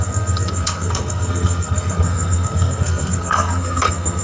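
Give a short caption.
Scattered sharp clicks and taps of a screwdriver and fingers working on a plastic switchboard as its terminal screws are tightened and wires fitted, over a steady low hum.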